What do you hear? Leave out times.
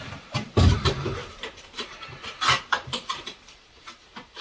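A package being pulled open by hand: scattered crinkles and clicks of packaging.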